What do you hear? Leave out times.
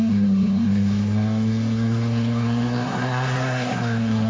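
Off-road 4x4's engine revving hard as the vehicle works through deep mud.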